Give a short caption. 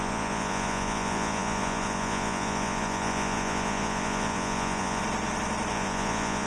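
Diesel engine of a Crane Carrier LET2 garbage truck idling steadily, heard up close at its open engine compartment.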